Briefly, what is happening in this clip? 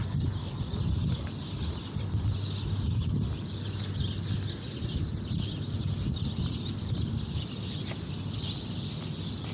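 Outdoor night ambience: a steady high chirring of insects.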